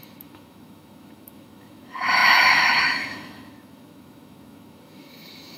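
A woman's long, slow breath out, heard as a sigh about two seconds in and lasting about a second and a half, with a much fainter breath near the end. It is the deliberate deep breathing of a seated meditation.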